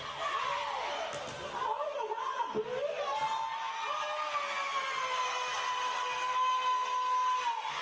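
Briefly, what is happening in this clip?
Cheerleading squads chanting and shouting in unison, call after call each falling in pitch, with sharp claps and stomps on the gym floor over crowd noise.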